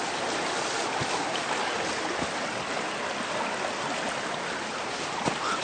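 Steady rushing of a stream, with a few faint clicks.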